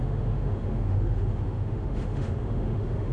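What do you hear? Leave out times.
Car driving, heard from inside the cabin: a steady low rumble of engine and tyre noise, with a few brief knocks.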